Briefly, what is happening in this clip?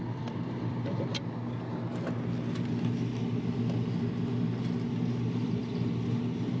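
A steady low machine hum, like a motor or engine running, under scattered sharp clicks and taps of a hand tool working on an LED floodlight's metal mounting bracket.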